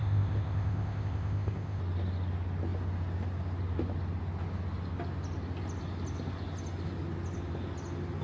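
A steady low engine hum runs without change under a light background hiss. A few faint, short high chirps come in about halfway through, and the hum eases off slightly near the end.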